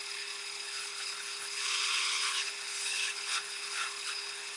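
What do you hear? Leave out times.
Metal lathe cutting a welded chromoly steel peg, first turning it with a carbide insert tool and later drilling it with a twist drill. The cutting noise is steady.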